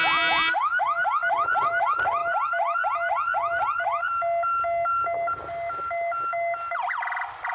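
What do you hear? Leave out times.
Sirens of two fire engines sounding together, switching between fast up-and-down yelping sweeps and bursts of steady horn tones.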